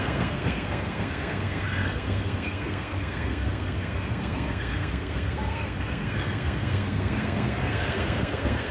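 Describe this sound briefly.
Double-stack intermodal container freight train passing close by.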